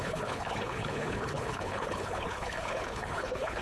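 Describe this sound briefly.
River water flowing, heard through a GoPro held underwater: a steady rush.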